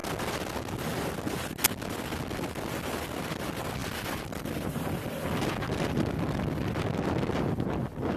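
Hovering UH-60 Black Hawk helicopter overhead, its rotor downwash rushing over the microphone as steady wind noise, with one sharp click about one and a half seconds in.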